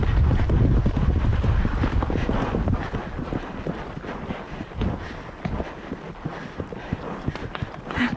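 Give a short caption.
Hoofbeats of a horse moving fast along a grass track, with heavy wind rumble on the rider-mounted camera's microphone.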